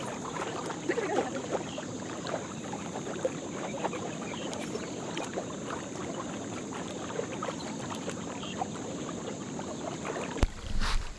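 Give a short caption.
Water of a river lapping against a rocky bank, a steady soft wash with a few small ticks over a thin, steady high hiss.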